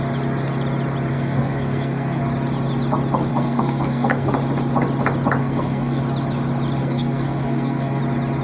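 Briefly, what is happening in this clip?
A large flock of young chicks peeping, many short high cheeps overlapping without a break, over a steady low hum.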